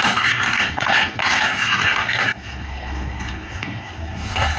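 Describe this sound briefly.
A steel spoon knocking and scraping against a bowl as curd and ground spices are stirred into a marinade.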